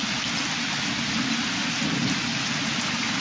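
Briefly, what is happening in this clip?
Thunderstorm: steady rain with scattered drop ticks, over a low rumble of distant thunder that swells and eases.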